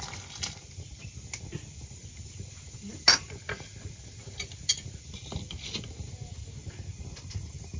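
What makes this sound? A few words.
cooking pot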